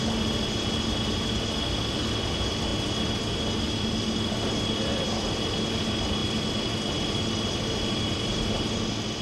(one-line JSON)
{"title": "berlin, hermannplatz: warenhaus, kühlung - the city, the country & me: refrigeration & moving staircase at karstadt department store", "date": "2008-05-30 10:00:00", "description": "the city, the country & me: may 13, 2008", "latitude": "52.49", "longitude": "13.42", "altitude": "43", "timezone": "Europe/Berlin"}